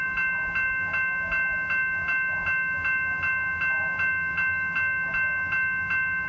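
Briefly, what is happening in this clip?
A warning bell ringing in a steady, even rhythm as a SunRail commuter train approaches and passes.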